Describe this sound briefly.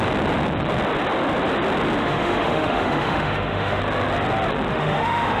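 Loud, steady hiss on the analog FPV video link's audio.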